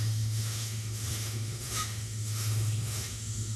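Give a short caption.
Battery-powered weed eater with a metal blade running steadily, a low motor hum under a hiss.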